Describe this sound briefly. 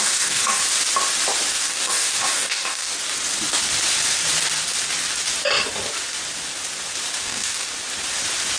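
Diced aubergine sizzling as it is seared in hot fat in a frying pan on high heat.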